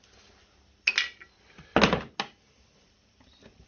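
Two sharp knocks of a thin metal pick tool and plastic push-pin fasteners against the hard plastic engine side cover of an ATV, about one and two seconds in. The first is followed by a brief ringing, and the second, louder one is followed by a small tap.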